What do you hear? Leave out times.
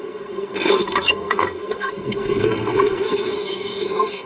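Scuba diver breathing through a regulator underwater.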